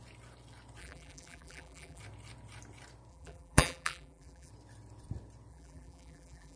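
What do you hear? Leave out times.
Metal utensil whisking batter in a ceramic bowl: faint scraping and ticking against the bowl, with a few sharp clinks.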